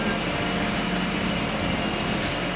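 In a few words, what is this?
crane engine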